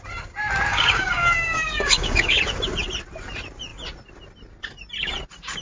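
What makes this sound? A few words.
chicken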